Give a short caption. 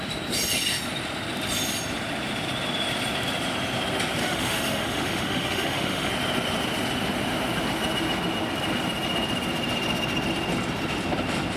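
English Electric series 1400 diesel locomotive hauling a train of empty open steel scrap wagons past, the rumble of the train growing louder.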